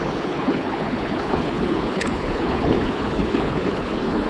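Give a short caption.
A small river in flood running fast over shallow riffles: a steady rush of water.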